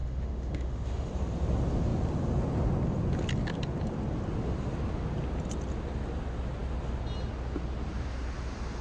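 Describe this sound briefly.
Steady rush of surf and wind buffeting the microphone.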